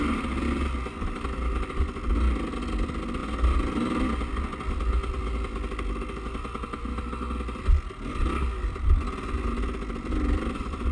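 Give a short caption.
Enduro motorcycle engine running as the bike is ridden along a dirt trail, the revs rising and falling with the throttle, under a heavy low rumble. A few sharp knocks from the rough ground come through now and then.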